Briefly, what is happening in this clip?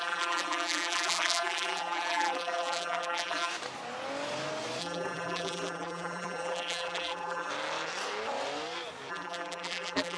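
Drift cars at full throttle: engines revving up and down over a steady howl of tyre squeal.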